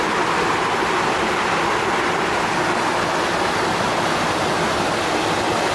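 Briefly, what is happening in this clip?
Water of a small waterfall and stream rushing over rocks and boulders, a steady loud rush.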